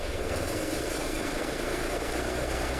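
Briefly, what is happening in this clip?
Hero Xpulse 200 4V's single-cylinder engine running steadily while the motorcycle is ridden.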